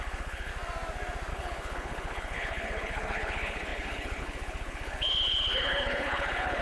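Crowd noise in a large domed stadium over a steady low hum from an old broadcast recording. About five seconds in, a short high whistle blast, and the crowd grows a little louder after it.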